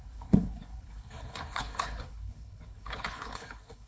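Red plastic party cups being shuffled on a rug: a dull thump as a cup is set down about half a second in, then two spells of scraping and rattling as the cups slide and tap against each other.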